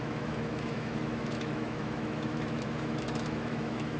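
A few faint metallic clicks of a socket wrench being fitted to a bolt in the engine bay, over a steady low hum of several pitches.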